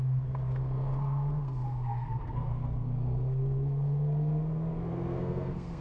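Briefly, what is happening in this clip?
Ford Escort RS Cosworth's turbocharged four-cylinder engine accelerating hard through the gears, heard from inside the cabin. The revs climb in each gear and drop sharply at each shift, several times over.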